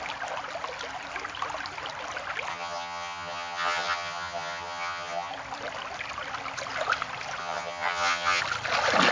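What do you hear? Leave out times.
Shallow stream running over rocks, a steady trickling wash of water.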